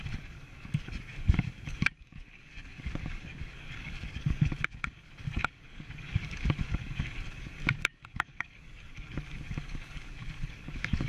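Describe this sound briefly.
Mountain bike ridden over a dirt forest track: continuous tyre and ride rumble with irregular knocks and rattles as the bike goes over bumps.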